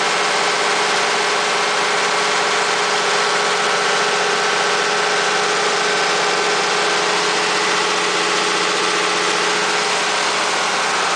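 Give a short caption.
Cummins 6CTA8.3 turbocharged, aftercooled inline-six diesel of a 150 kW standby generator set running steadily, a constant engine drone.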